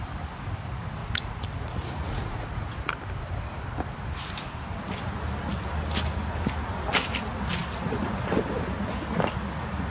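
A person moving about and handling gear outdoors: scattered light clicks and rustles over a steady background, coming more often in the second half.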